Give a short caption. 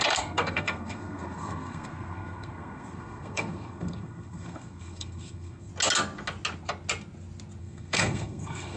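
Hand tools working on the steel front suspension of a 1966 Chevy El Camino: irregular metallic clicks, knocks and clanks of a wrench on the shock absorber bolts and lower control arm.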